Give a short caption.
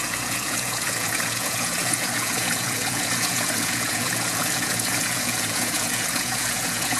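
Small backyard pond waterfall, water trickling and splashing steadily over rocks into the pool.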